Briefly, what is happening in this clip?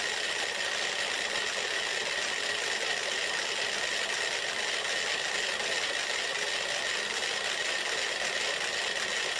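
Dozens of clockwork metronomes ticking at once on a shared platform, out of step with one another, so their clicks merge into a dense, steady rattle with no clear beat.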